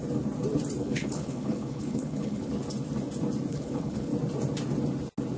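Wood fire of burning logs crackling, with irregular sharp pops over a steady low hiss and rumble of the flames. The sound cuts out for an instant about five seconds in.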